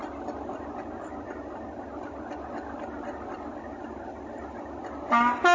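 Class 37 diesel locomotive 37421's English Electric V12 engine running steadily. About five seconds in, it sounds its two-tone horn as a horn test: a short low note, then a longer high note.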